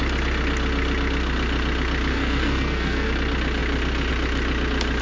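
Tractor engine idling steadily, an even low hum.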